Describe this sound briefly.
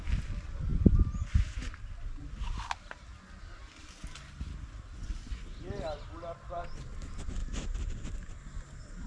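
Wind rumbling on a handheld camera's microphone, with rustling and footstep noise as the camera is carried outdoors.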